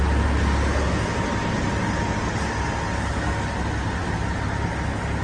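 Peterbilt 389's diesel engine idling: a steady low rumble under an even hiss.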